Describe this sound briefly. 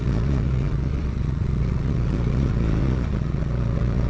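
Motorcycle engine running as the bike is ridden over a rough, rocky track, loud and continuous.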